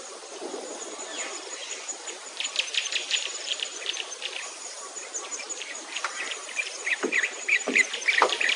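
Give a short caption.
Rural nature ambience of birds and insects.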